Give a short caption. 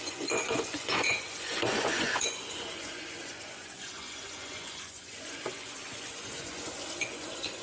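Dishes and food containers clinking and clattering at a kitchen sink over running water.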